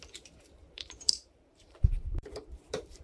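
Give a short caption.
Socket ratchet clicking and small metal clinks on the cylinder head of a Yamaha PW80's two-stroke engine as it is unbolted and worked loose by hand. A few sharp knocks are scattered through.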